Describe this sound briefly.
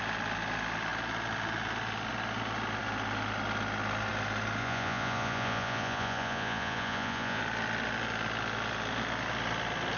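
Compact Kubota tractor engine running at a steady, unchanging speed while pulling a rotary tiller through wet field soil.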